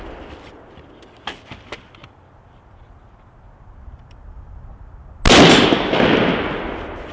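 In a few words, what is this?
rifle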